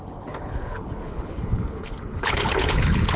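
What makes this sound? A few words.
wind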